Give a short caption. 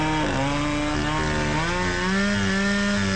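Two-stroke chainsaw cutting into a Sitka spruce log.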